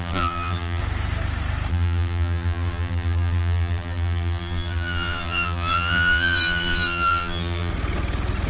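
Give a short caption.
Ghazi 480 tractor's diesel engine running steadily under load while its PTO-driven rotavator churns the soil.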